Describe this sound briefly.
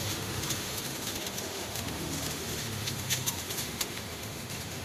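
Egg frying in oil on a flat stainless-steel griddle, sizzling.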